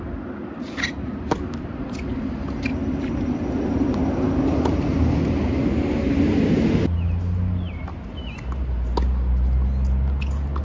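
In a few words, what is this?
tennis ball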